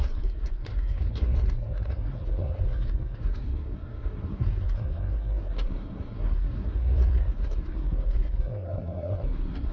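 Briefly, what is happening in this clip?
Tigercat log loader's diesel engine running under load, heard from inside the cab, as the hydraulic boom and grapple load logs onto a truck. A faint wavering whine comes and goes, with scattered light knocks from the logs and grapple.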